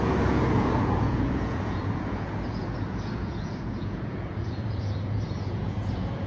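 Steady outdoor background noise, easing slightly, with a few faint high chirps in the middle.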